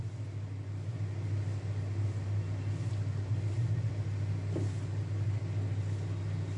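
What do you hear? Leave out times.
Steady low hum in the kitchen while oil heats in a steel kadai on a lit gas stove.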